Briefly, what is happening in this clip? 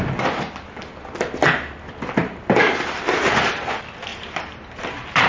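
Cardboard parcel being opened by hand.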